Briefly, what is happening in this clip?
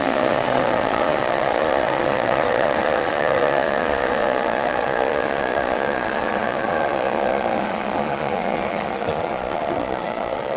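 Running sound inside motor car MoHa E231-901 of the E231-900 series prototype EMU: the whine of its Hitachi fourth-generation IGBT-VVVF inverter and traction motors, several steady tones over wheel and track rumble. The tones slowly fall in pitch.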